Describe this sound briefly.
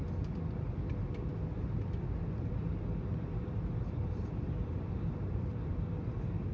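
Steady cabin noise inside an Airbus A320 on approach: a low, even rumble of engines and rushing air, with a thin steady tone above it.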